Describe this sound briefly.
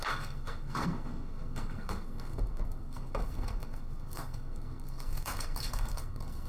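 Foil wrappers of 2021 Bowman Chrome baseball card packs being torn open and crinkled, with cards handled and set down, heard as scattered short crackles and clicks. A steady low room hum runs underneath.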